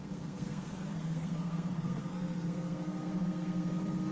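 Electrify America DC fast charger humming as it ramps up charging power, a steady electrical hum that grows gradually louder, with a higher whine joining about one and a half seconds in.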